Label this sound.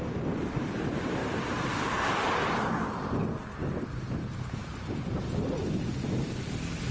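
motorcycle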